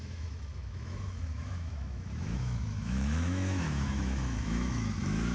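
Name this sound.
motorcycle engine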